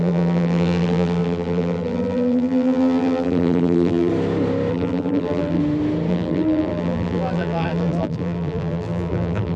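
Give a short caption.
Ford Falcon GT's 5.4 L DOHC V8, heard from inside the cabin, pulling hard from a rolling start with its pitch climbing.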